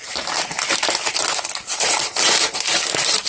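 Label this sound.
paper pages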